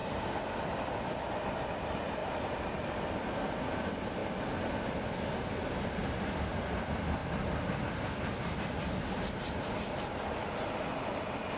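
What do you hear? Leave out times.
Freight train approaching and passing close by.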